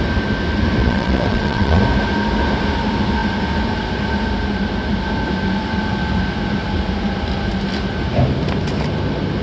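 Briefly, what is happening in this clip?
Seibu 6000-series electric train running, with the steady whine of its Hitachi GTO inverter and traction motors over a continuous rumble of wheels on rail.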